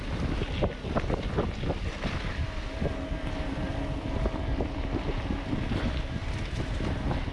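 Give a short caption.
Wind buffeting the camera microphone while riding a mountain bike on a trail, with the bike's rattles and knocks over rough ground.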